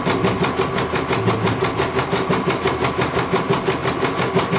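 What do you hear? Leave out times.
CNY computerized embroidery machine stitching out a design: the needle bar runs a fast, even rhythm of stitches as the hoop carriage moves the fabric.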